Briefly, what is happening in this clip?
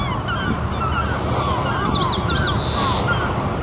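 A flock of birds calling continuously and faintly: many short overlapping calls.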